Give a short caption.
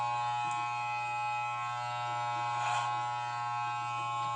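Electric hair clippers running with a steady buzz while shaving a head.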